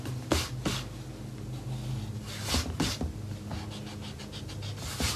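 A pencil drawing short strokes on a canvas, a few separate scratchy strokes with pauses between, over a steady low hum.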